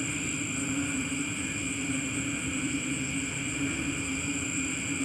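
A steady, unchanging mechanical drone: a constant hum with a thin high whine above it.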